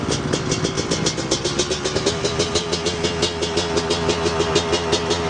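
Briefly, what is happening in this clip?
Two-stroke Kawasaki motocross bike engine running.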